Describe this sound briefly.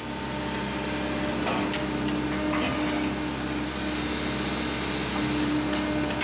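Excavator's diesel engine running steadily as the hydraulic arm works, heard from inside the cab.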